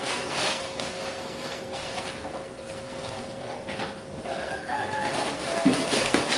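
Plastic bag rustling and crinkling as chili peppers are handled and bagged. A rooster crows in the background a little past halfway, over a steady faint hum.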